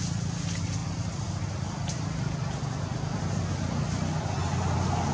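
Steady low rumble of a distant engine, with a faint high click about one and a half seconds in.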